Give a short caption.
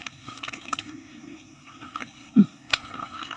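Hands groping for fish in shallow mud and water, making irregular wet squelches and sloshes.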